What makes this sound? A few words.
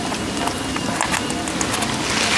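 ambience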